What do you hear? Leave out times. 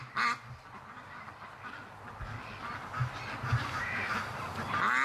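White Pekin ducks quacking in several short runs of loud, repeated calls, with pauses between the runs.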